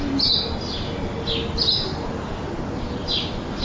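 A bird chirping repeatedly, short high chirps falling in pitch, about one every half second to a second.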